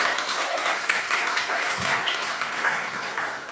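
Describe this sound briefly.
Audience applauding: many people clapping at once in a dense, steady patter.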